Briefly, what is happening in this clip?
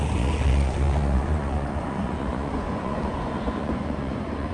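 Street traffic with trams running past.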